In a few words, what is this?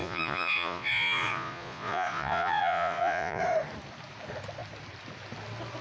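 rooster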